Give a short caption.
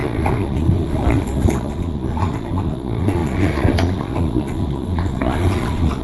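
A dog and a cat eating meat chunks and kibble from the same steel bowl: faint chewing with scattered small clicks, over a low steady hum.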